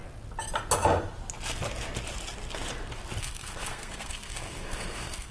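Metal cutlery being handled and set into its cardboard box, with a cluster of clinks and packaging rustle about half a second in, then scattered light ticks and rustling.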